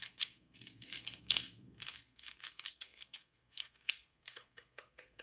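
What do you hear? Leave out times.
Sharp plastic clicks and clacks from handling a plastic toy case and a bundle of felt-tip pens.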